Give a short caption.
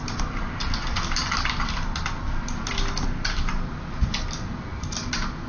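Keyboard typing: faint, irregular keystrokes and clicks in uneven runs.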